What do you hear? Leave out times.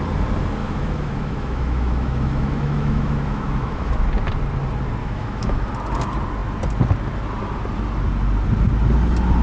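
2006 Lexus IS250's 2.5-litre V6 idling, a steady low hum heard from inside the cabin.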